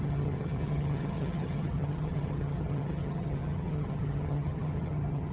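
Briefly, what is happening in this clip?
Interior sound of a 1978 Mercedes-Benz 450 SL cruising at road speed: a steady drone from its 4.5-litre V8, with continuous tyre and wind noise.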